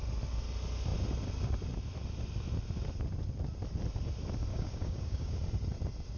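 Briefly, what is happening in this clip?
Heavy wind rushing over the microphone of a moving motorcycle, with the Suzuki DL650 V-Strom's 645 cc V-twin engine running steadily beneath it.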